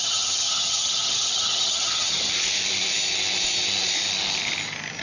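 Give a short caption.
Angle grinder with a sanding disc grinding down the rough painted roof surface, a loud steady hiss of abrasive on paint.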